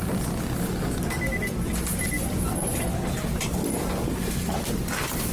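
Press-room background noise: a steady low rumble with scattered clicks and rustles, and two short high beeps about one and a half seconds in.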